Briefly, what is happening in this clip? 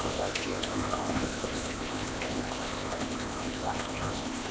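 Steady trickle of running water, with faint scattered clicks.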